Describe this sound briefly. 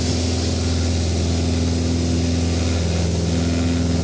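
Single-engine piston aircraft's engine and propeller heard inside a Mooney's cabin during an aileron roll: a loud, steady drone with rushing air over it.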